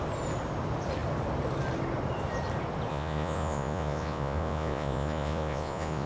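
Garden ambience: a steady low rumble, with small birds giving short high chirps and quick twitters every second or so.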